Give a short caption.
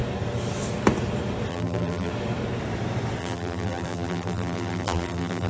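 A few light clinks of a utensil against a pot over a steady low hum.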